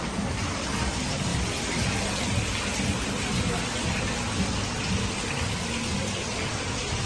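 Steady splashing and running of water from a garden water feature.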